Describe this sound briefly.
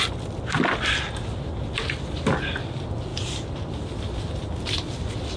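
Cut log rounds knocking against the load on a hand cart as they are loaded.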